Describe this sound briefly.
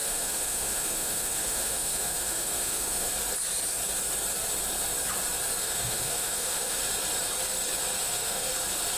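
Tap water running steadily into a bathroom sink as a cat is washed in the basin, heard as an even hiss.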